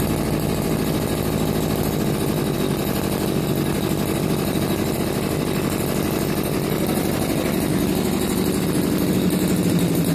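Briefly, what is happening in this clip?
The small two-stroke engine of a STIHL FR 3001 backpack brush cutter runs steadily at idle.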